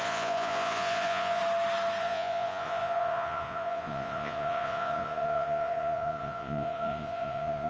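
Federal Signal 2001-SRN electromechanical siren sounding its steady single-tone alert at about 680 Hz, its horn slowly rotating.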